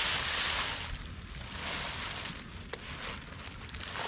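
Rustling of a plastic rain poncho over a steady outdoor hiss, loudest briefly near the start, with a couple of dull knocks near the end.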